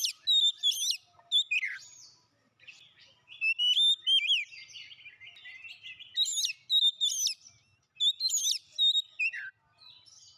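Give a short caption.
Oriental magpie-robin singing in full voice.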